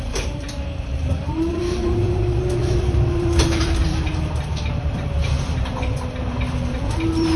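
Volvo 7900 Hybrid city bus running, heard from inside: a whine from the drive that drifts and steps up in pitch about one and a half seconds in and again near the end, over a low rumble, with scattered clicks and rattles.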